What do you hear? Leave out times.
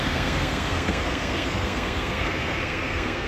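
City street traffic: a steady noise of vehicles going by, with a constant low rumble and several passing cars that swell up and fade away.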